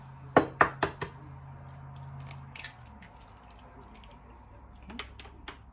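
An egg being cracked: four sharp taps of the shell in quick succession about half a second in, then lighter clicks of shell being broken open. A low steady hum runs underneath and stops about two and a half seconds in.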